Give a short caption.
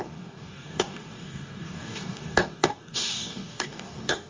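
Butcher's cleaver chopping goat meat and bone on a wooden log chopping block.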